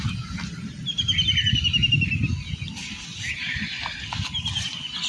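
A small bird trills twice, each time a quick run of high notes falling slightly in pitch, the second one near the end. Under it runs a low rustling from the wet nylon net being handled.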